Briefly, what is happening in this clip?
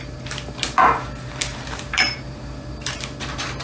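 Handling sounds while dry ingredients are tipped into a plastic zip-top bag: a few light clicks.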